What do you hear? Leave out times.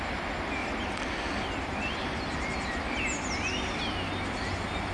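Birds chirping and singing over steady outdoor background noise. Late on, a low engine hum creeps in and grows: a Voith Gravita diesel-hydraulic locomotive approaching in the distance.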